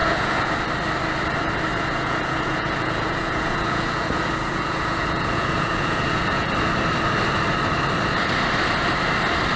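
Small motorbike engine running steadily at cruising speed, with wind and road noise; the sound steps up abruptly about eight seconds in.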